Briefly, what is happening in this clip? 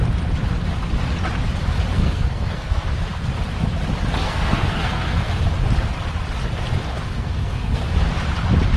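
Wind buffeting the microphone as a steady low rumble, over the hiss of sea water washing against a rock breakwater, which swells now and then.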